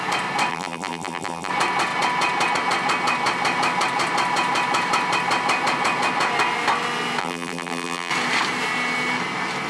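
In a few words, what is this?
hydraulic hammer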